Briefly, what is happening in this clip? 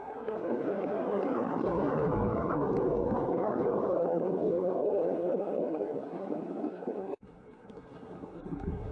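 Gauge 1 model trains running along the garden track past the microphone, their wheels running on the rails. The first train swells and fades.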